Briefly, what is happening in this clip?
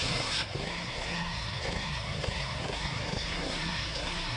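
Small scooter engine being started on its first try after a freshly fitted carburetor and muffler.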